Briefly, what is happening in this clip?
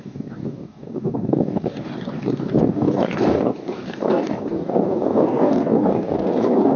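Wind on the microphone over shallow bay water, growing steadily louder.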